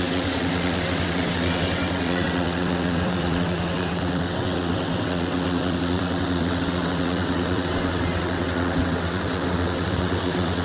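Steady low mechanical hum over a constant background hiss, with no change in level.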